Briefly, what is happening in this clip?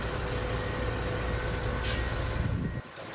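Heavy diesel engines of a crawler bulldozer and a loaded dump truck running hard in mud, a dense steady rumble.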